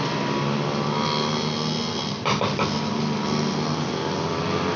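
A steady low hum with a hiss over it, broken a little before halfway by three quick sharp clicks.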